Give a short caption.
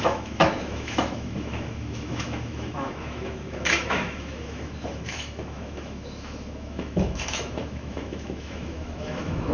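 Room tone in an office.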